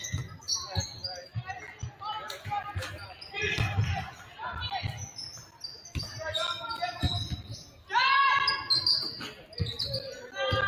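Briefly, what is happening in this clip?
Basketball game sounds in a gymnasium: a basketball bouncing on the hardwood floor, short high squeaks, and players and spectators calling out, with the hall's echo.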